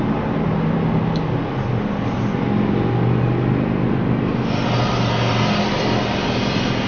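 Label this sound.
engine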